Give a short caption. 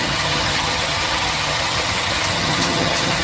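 Steady background hiss of the control-room audio feed.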